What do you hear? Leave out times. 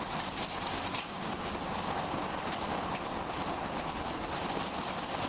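Heavy rain and hail falling on a tiled patio: a dense, steady hiss with many small clicks of stones landing throughout.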